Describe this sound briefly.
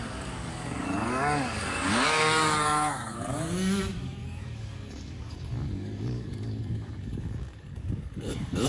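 Small dirt bike engine revving up and easing off over and over as the bike rides around a dirt track, its pitch climbing in several runs and falling back between them.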